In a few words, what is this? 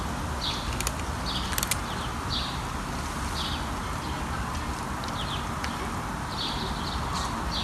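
cat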